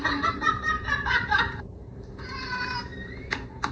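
A domestic cat meows once, a short call that rises in pitch at its end, about halfway through, after a stretch of voices. A few sharp clicks follow.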